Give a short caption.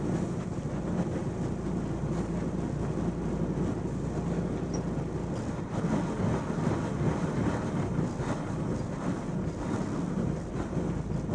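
MAN 16.370 HOCL coach on the move, heard from inside the passenger cabin.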